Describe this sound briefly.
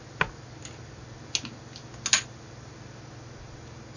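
A few light knocks and clicks as a tailor's metal L-square and a wooden curved ruler are handled on a cutting table.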